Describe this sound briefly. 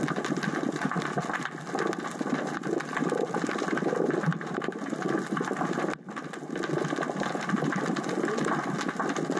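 Underwater ambience of small rocks rolling and clattering across the sea floor in the current and tide.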